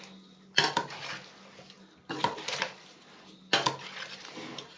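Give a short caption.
Metal spoons knocking and scraping against a stainless steel pot while stirring a wet mix of marinated fish, onion and carrot.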